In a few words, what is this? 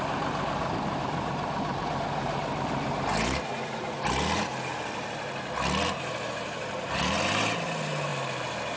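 truck engine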